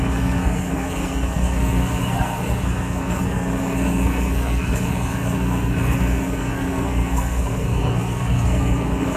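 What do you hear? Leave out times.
A wooden fishing boat's engine running steadily under way, a constant low drone, with water rushing along the hull.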